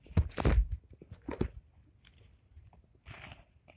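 Rustling and scuffing of stuffed toys and bedding being handled close to the microphone, in several short bursts, the loudest about half a second in.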